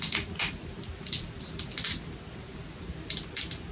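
Boiled crawfish being peeled by hand: faint, irregular small cracks and clicks of the shell breaking, in a few short clusters.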